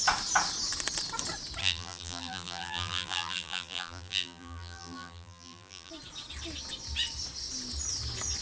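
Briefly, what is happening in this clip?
Young zebra doves flapping their wings in repeated flurries as they jostle over food, with short high chirps in between.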